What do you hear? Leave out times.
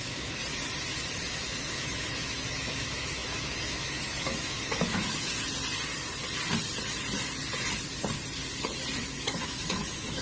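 Chicken pieces sizzling steadily in hot oil in a large pan while a wooden spatula stirs and turns them. The spatula knocks against the pan now and then.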